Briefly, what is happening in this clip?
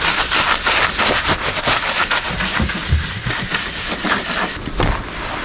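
A cloth rag scrubbing oil and exhaust residue off the riveted aluminium belly skin of a Cessna 182, in quick back-and-forth rubbing strokes.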